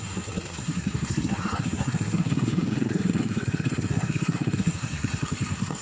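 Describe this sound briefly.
Small motorcycle engine running under load as the bike is ridden slowly through deep mud and standing water, its note rising and falling with the throttle.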